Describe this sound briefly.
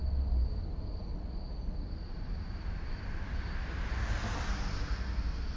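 A vehicle passing by.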